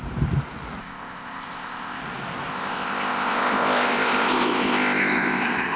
Soundscapes > Urban
voice 14-11-2025 4 car
What: Car passing by sound Where: in Hervanta, Tampere on a cloudy day Recording device: samsung s24 ultra Purpose: School project
Car, vehicle